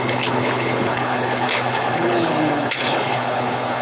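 Beef liver, mushrooms and bacon sizzling in a stainless steel frying pan while a metal utensil stirs them, knocking against the pan in a few sharp clicks, the sharpest about three seconds in. A steady low hum runs underneath.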